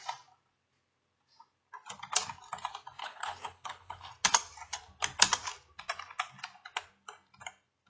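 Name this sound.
keyboard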